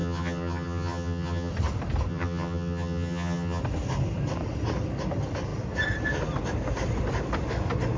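Rhyl Miniature Railway's 15-inch-gauge train running along its track: a steady low rumble with frequent clicks of the wheels over the rails, and a short high squeal about five and a half seconds in.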